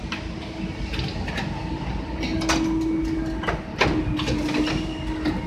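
Shoe factory assembly-line machinery running: a steady hum with scattered clacks and knocks, the sharpest about four seconds in.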